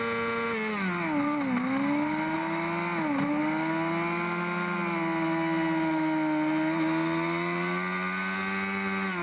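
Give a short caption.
Honda CBR600RR's inline-four engine at race pace. It holds high revs.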